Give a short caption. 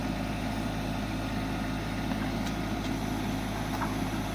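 Kubota mini excavator's diesel engine running steadily while the machine lifts a steel I-beam on a strap.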